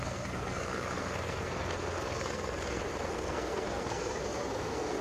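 Mil Mi-24/35 Hind attack helicopter in flight: its five-blade main rotor and twin turboshaft engines running loud and steady.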